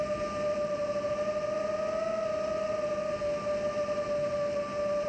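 FPV quadcopter's brushless motors and propellers whining at a steady throttle, heard from its onboard camera, the pitch holding nearly level throughout.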